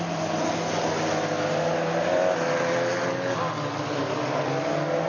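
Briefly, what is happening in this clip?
Several racing car engines running on a dirt track, their pitch rising and falling slowly as the cars accelerate and lift off through the corners.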